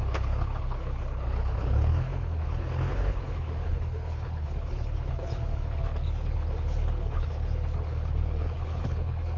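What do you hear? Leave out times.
Diesel engine of a Jeep Wrangler truck build running under load at low revs while crawling over rocks, its pitch stepping up and down, with occasional knocks.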